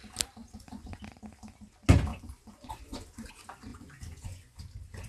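Water poured from a plastic bottle into a potted houseplant, with small handling clicks and one loud knock about two seconds in.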